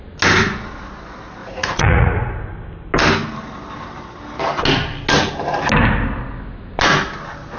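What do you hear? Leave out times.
Fingerboard tricks on a tabletop and a small wooden obstacle.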